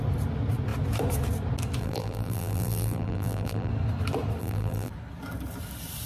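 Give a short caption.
Kitchen knife slicing button mushrooms on a paper plate, with several sharp taps as the blade goes through and hits the plate.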